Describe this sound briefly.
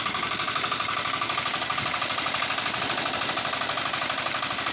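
Motocultor (two-wheel walking tractor) engine running steadily while the machine drives, its exhaust beats rapid and even like a rattle of shots.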